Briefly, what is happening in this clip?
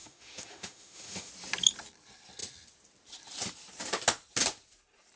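Handling noise from cotton-gloved hands moving the jointed limbs of an antique Gans & Seyfarth bébé doll. Irregular small knocks and rubbing come throughout.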